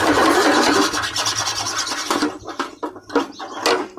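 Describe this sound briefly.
Open-back banjo strings scraped with a deer antler.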